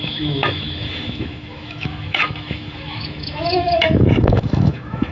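A metal spoon clinking against an aluminium cooking pot while stirring rice and meat: several sharp, irregularly spaced clinks. About four seconds in comes a short burst of low rumbling handling noise.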